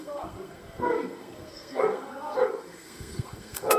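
A puppy making a few short whimpers and yips, about a second apart, with a sharp click near the end.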